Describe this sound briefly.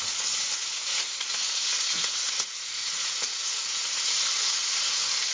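Smoked honey-cured streaky bacon rashers sizzling in a frying pan, a steady hiss, with a few sharp clicks as tongs turn the rashers.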